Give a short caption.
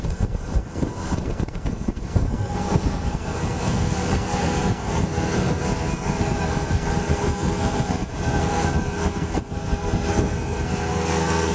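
Mercury outboard motor running steadily at high speed, driving a fishing boat, with the rush of the hull and wake.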